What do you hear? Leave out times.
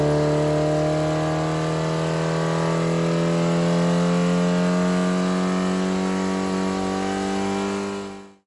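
Race-tuned Ford Pinto overhead-cam four-cylinder engine running under load on an engine dyno. Its revs climb slowly and steadily through a power run.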